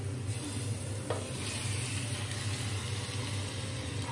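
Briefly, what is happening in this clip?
Marinated chicken sliding from a steel bowl into a hot steel pot of fried onions and sizzling, with small metal knocks against the pot.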